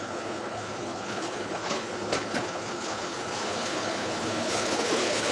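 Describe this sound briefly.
A Kintetsu limited express electric train pulling into the station on the next track.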